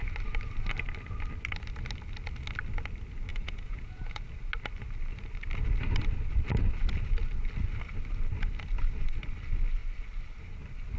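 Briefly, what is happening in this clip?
Mountain bike riding down a forest trail: a steady low rumble of tyres and air.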